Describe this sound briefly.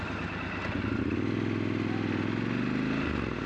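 Triumph Scrambler 1200 XC's parallel-twin engine, recorded raw from the rider's seat, pulling hard and running up through the gears.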